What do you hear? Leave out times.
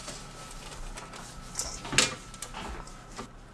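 Kitchen work sounds from food preparation: a handful of sharp knocks and clatters.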